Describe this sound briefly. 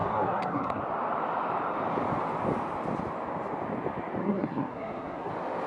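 Steady outdoor city background noise, an even rushing hiss.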